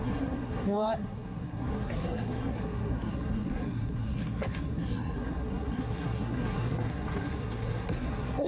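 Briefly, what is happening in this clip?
Jet ski engine idling steadily, with faint voices talking in the background.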